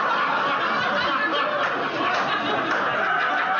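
Audience laughing, many voices at once at a steady level, in reaction to a punchline.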